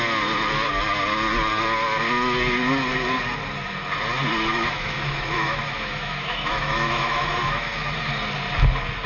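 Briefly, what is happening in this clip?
Motocross bike engine heard up close from on board, revving up and down continuously with the throttle and gear changes.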